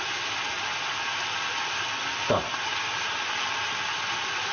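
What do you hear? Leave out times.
Food sizzling steadily in a frying pan on a gas stove, an even hiss.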